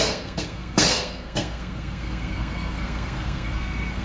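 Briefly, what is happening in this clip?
Chassis greasing with a hose-fed grease gun under a mixer truck.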